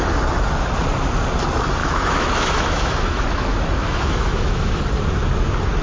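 Rushing whitewater pouring out of an open dam, a steady dense roar, growing briefly brighter and louder a little over two seconds in, with wind buffeting the microphone.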